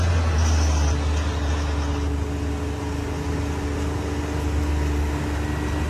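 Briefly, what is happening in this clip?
Engine of an off-road side-by-side utility vehicle running as it drives along a dirt track: a steady low drone whose pitch shifts a couple of times with engine speed.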